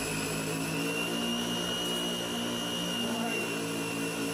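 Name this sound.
pressure washer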